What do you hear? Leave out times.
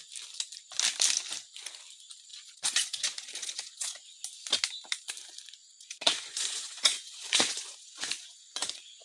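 Dry oil palm fronds and leaf litter rustling and crackling in irregular bursts as they are dragged, broken and stepped on around the trunk base, with a few sharp cracks.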